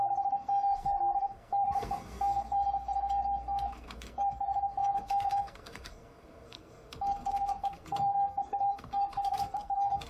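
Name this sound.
Morse code tone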